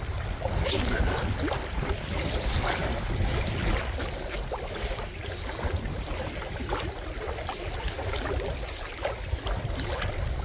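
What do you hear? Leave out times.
Wind rumbling on the microphone over a steady outdoor hiss, with scattered small clicks and rustles as a wet magnet-fishing rope is hauled in hand over hand.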